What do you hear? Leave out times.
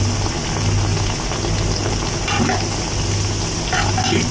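Battered bananas deep-frying in oil in a small nonstick pan: a steady sizzle over a faint low pulsing hum. A few sharp clicks break in.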